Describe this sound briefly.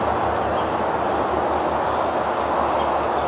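Steady outdoor background rush with a few faint, short bird chirps scattered through it.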